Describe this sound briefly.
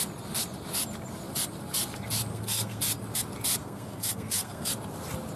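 Trigger spray bottle of headlight-restoration lubricant being pumped onto a plastic headlight lens.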